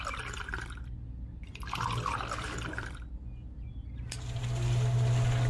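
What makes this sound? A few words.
electric motor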